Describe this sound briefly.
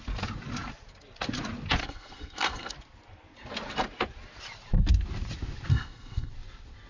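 Someone rummaging through cupboards and drawers: scattered knocks and clicks of doors, drawers and handled objects, with rustling between them.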